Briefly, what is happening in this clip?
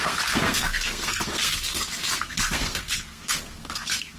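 Water sloshing and splashing in an ice-fishing hole, with scattered clicks and knocks from fishing rods and reels being handled.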